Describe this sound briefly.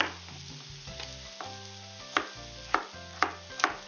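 Carrot and onion sizzling as they fry in a wok in rendered mutton tail fat, stirred with a spatula.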